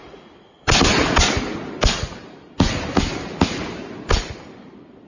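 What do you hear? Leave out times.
Consumer firework aerial shells fired one after another from a rack: about a dozen sharp bangs as the shells lift and burst, each dying away in a short echo, with brief lulls between groups.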